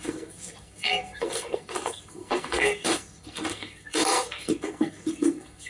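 Handling noise from a plastic cola bottle and plastic tubing being worked into place: irregular knocks, taps and plastic crinkles, the loudest about four seconds in.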